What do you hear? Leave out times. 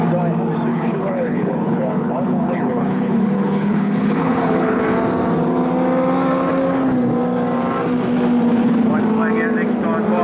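Several junior sedan race cars' engines running hard on a dirt speedway oval. Their pitches rise and fall as the cars accelerate down the straights and back off into the corners.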